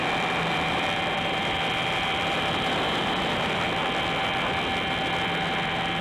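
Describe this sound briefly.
Radio-controlled Super Cub model plane in flight, heard from a camera mounted on the plane: its motor and propeller running steadily under a loud rush of wind and propeller noise, with a constant whine.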